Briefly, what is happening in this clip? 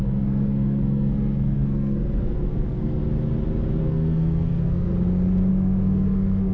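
Nissan Stagea M35's engine heard from inside the cabin while driving.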